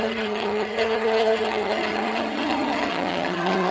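Rhythmic chugging, steam-train style, with a slow tune of held notes that step up and down in pitch over it.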